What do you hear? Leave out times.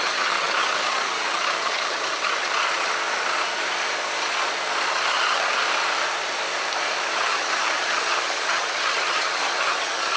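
Model train running on its track, a small diesel locomotive hauling passenger coaches.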